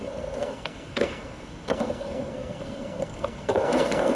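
Skateboard knocking sharply against concrete twice, then a louder knock, after which its wheels roll steadily over the concrete.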